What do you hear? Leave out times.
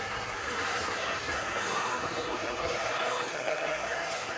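John Deere combine running under harvest load as it cuts grain and drives past: a steady mechanical drone of engine and threshing.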